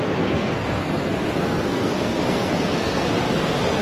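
Small waterfall on a mountain river, water rushing steadily.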